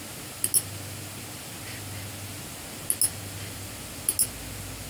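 Three faint computer mouse clicks, each a quick double tick of button press and release, spaced a second or two apart against near silence.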